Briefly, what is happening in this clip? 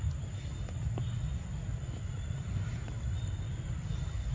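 Low, unsteady rumble of wind buffeting the microphone, with a thin steady high-pitched drone behind it and a few faint ticks.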